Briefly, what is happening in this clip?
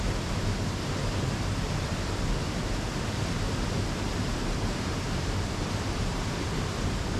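Steady rush of a small waterfall pouring into a creek pool.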